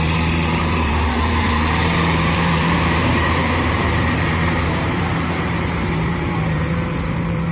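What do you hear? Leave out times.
Kubota M6040SU tractor's four-cylinder diesel engine running steadily under load as it drives through deep, wet rice-field mud.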